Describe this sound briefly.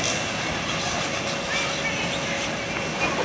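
Steady low rumble of a fishing boat's diesel engine running at the quay.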